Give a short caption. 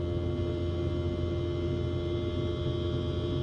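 Steady drone of an airliner's rear-mounted jet engine heard inside the cabin during the climb after takeoff: a low rumble with a steady humming tone on top, unchanging throughout.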